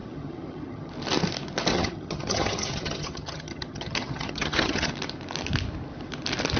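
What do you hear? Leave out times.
Clear plastic bags crinkling in irregular bursts as they are picked up and handled, with plastic play-dough tools and cutters packed inside.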